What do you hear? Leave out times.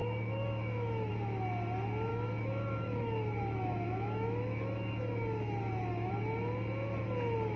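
A siren wailing.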